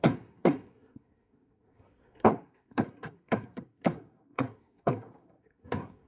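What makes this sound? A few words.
hammer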